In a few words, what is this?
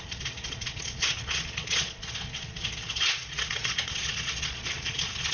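plastic wrapping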